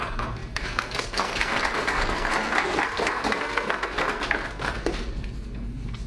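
A roomful of people applauding, starting about a second in and dying away near the end.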